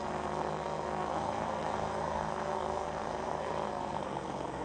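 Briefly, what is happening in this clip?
Paramotor engine and propeller running steadily in flight.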